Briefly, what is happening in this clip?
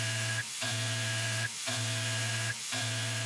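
Tormach PCNC mill cutting O1 tool steel with an end mill, its sound sped up in fast-forward.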